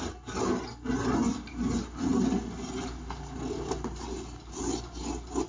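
Cockatoo scratching and chewing inside its quilt den: irregular rasping and scraping strokes, several a second.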